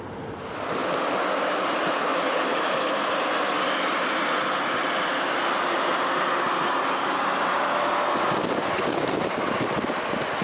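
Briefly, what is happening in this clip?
Wind rushing over the microphone and road noise from a vehicle travelling at highway speed, heard from an open car window.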